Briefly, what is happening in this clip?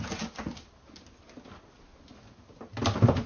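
Outer cardboard carton being lifted off a table and set down on the floor: cardboard rubbing and scraping.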